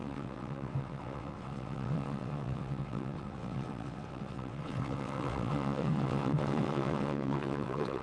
Samphire Hoe, Kent, UK - Sea bubbles
This recording was taken when the tide was out, so the light patch you can see in the image was a big pile of chalky white rock, built up (I think) to break the waves and slow down the erosion of the cliffs. For this recording the mics were placed within the pile of rocks, near the surface of the water. Because of the weird spaces in between the rocks it gives the sound a strange 'trapped' quality, mutes the sound of the sea and waves, and the loudest sounds are the bubbles and gurgles as the sea tries to find a way between the rocks.
It was a bright day on land but foggy over the sea, so you can hear a fog horn sounding at intervals of just over a minute.
(zoom H4n internal mics)